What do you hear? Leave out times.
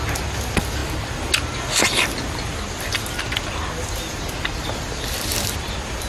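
Close-up eating sounds of a person biting and chewing soft, juicy red dragon fruit: scattered wet mouth clicks and smacks.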